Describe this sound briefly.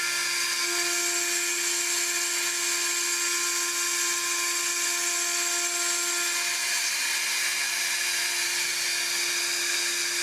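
Industrial machine running steadily: a high-speed motor whine over a constant hiss, its tone changing slightly a few times.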